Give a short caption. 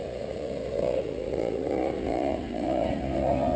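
RC model airplane engine running, its pitch wobbling quickly up and down several times.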